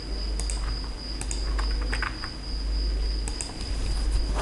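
Computer mouse and keyboard clicks, a scattered handful of short clicks, faint, over a steady thin high-pitched whine and a low hum.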